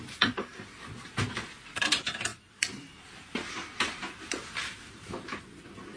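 Scattered metallic clicks and clinks of a spark plug being clamped in a steel bench vise and a ring spanner being fitted to its hex and worked.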